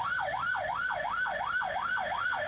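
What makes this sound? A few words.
ambulance siren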